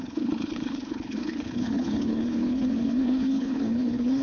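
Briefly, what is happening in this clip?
Enduro dirt-bike engine running with the throttle rising and falling.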